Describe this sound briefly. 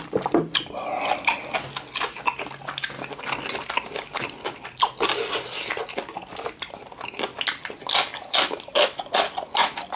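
Close-miked eating of curry ramen: wet chewing and noodle slurping.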